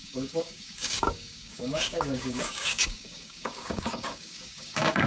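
Knife cutting green mango over a metal pot, with light clicks as the pieces drop in, against a steady sizzle of fish frying. A louder rustling burst comes near the end.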